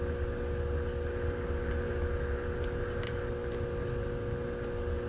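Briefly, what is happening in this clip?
Steady background hum, with two faint clicks from a steel hook pick working the pins of a mortise lock cylinder.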